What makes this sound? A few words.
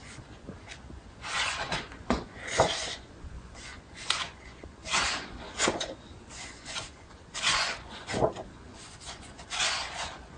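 paper pages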